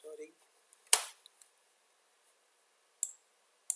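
A sharp computer-mouse click about a second in, with two fainter clicks near the end, as the view is zoomed and scrolled. A brief mumbled voice sound comes just before the first click.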